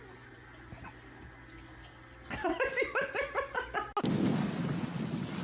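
A quick run of about eight short, high, rising squeals lasting about a second and a half, then an abrupt switch to wind buffeting the microphone over small waves lapping on a beach.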